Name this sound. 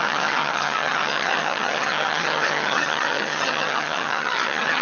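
crowd laughter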